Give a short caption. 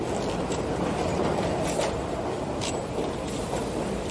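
New York City subway train running on the elevated steel track, heard from the front of the lead car: a steady rumble with a few sharp clicks, gradually getting quieter.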